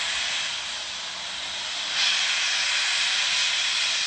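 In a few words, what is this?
steam locomotive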